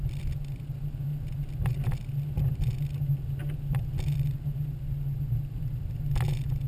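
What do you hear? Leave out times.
Car driving on winter roads, heard from inside the cabin: a steady low engine and tyre rumble, with scattered sharp ticks and rattles coming and going throughout.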